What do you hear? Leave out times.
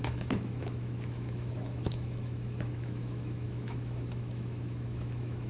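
A steady low mechanical hum runs throughout, with a handful of short sharp clicks and taps as a cat bites and paws at a feather toy on carpet.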